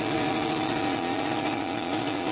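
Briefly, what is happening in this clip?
Air compressor running steadily with a constant mechanical hum, under the hiss of a gravity-feed paint spray gun spraying.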